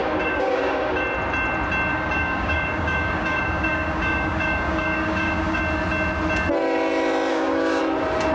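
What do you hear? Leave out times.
Railroad crossing bell ringing steadily while a Union Pacific freight train approaches and sounds its horn in three blasts.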